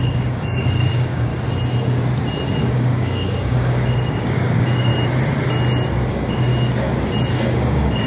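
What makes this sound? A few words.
reversing alarm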